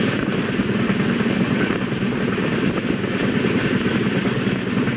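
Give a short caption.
Rajdhani Express passenger train running steadily at speed: an even low rumble and rush from the wheels on the rails, with a few faint clicks.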